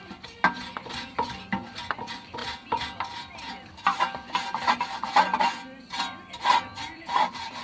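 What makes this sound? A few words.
wire brush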